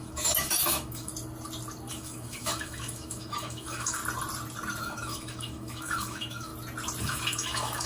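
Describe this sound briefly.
A small mixing bowl and spoon being washed at a sink: scattered clinks and knocks of the spoon against the bowl, coming in a few clusters, with water running at times.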